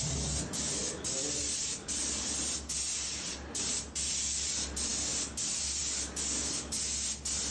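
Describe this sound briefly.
Wagner airless paint sprayer spraying paint onto a wall: a steady, loud hiss from the spray gun, broken by many brief dips, over a low steady hum.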